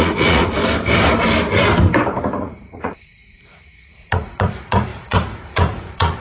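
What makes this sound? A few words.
wood rasping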